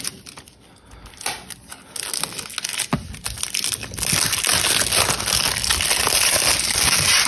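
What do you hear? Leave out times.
Plastic shrink wrap being torn and peeled off a Blu-ray case: crinkling, crackling tearing in spurts.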